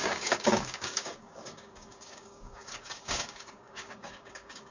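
Light handling noise: soft rustling and small taps that fade after about a second, with one more brief tap a little past three seconds.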